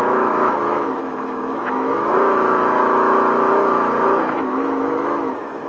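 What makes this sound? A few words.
truck engine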